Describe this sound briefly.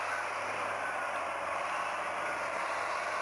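Diesel engines of two wheel loaders, a Clark 125C and a Case W36, running steadily under work, with a faint engine note rising and falling.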